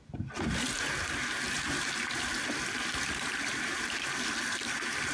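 Tap turned on about half a second in, then water running steadily from the faucet into the sink.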